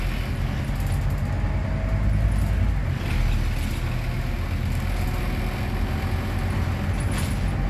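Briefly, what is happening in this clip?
Scania DC09 five-cylinder diesel of a Scania K320UA articulated bus running under way, heard from inside the passenger cabin: a steady low rumble with whining tones that slowly rise and fall as the bus speeds up and slows. Loose interior fittings click and rattle now and then.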